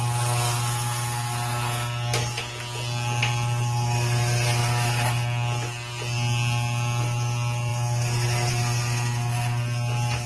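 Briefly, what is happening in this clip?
Wahl electric hair clippers buzzing steadily with a low hum as they run through hair.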